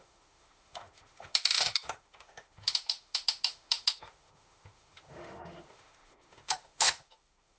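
Plastic toy recycling truck being handled, its hard plastic parts clicking and clattering: a quick run of clicks about one and a half seconds in, a string of separate clicks a second later, and two sharp clicks near the end.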